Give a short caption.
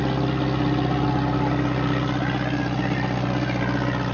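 Sonalika DI 750 III diesel tractor engine running steadily close up, under load in a tractor tug-of-war.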